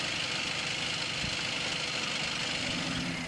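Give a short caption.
A vehicle passing close by.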